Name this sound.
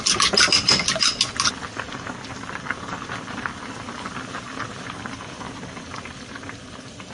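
tapping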